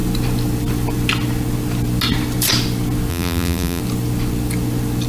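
A steady low electrical hum, with a few faint mouth clicks from chewing barbecue chicken wings close to the microphone.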